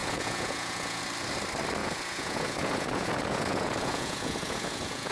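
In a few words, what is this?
motorcycle engine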